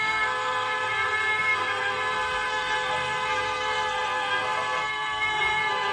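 Several car horns held down together, sounding long and steady at different pitches, with people shouting over them.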